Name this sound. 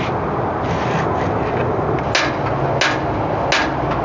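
stove igniter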